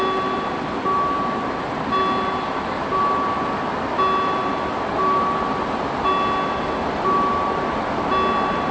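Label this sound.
level crossing bell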